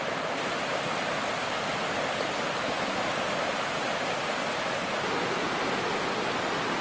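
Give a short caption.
Swift stream running high after rain, rushing and splashing in small cascades over granite boulders: a steady, loud rush of white water.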